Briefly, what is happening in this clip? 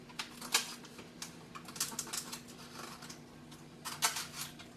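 A cardboard box being cut open and handled.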